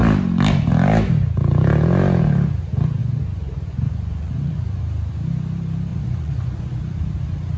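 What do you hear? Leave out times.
Honda CRF bored-up single-cylinder dirt bike engine revving hard, its pitch rising and falling again and again as the bike is ridden.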